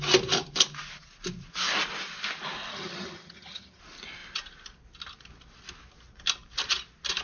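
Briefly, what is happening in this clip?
Cast-iron exhaust elbow clinking and scraping as it is fitted onto the exhaust brake outlet.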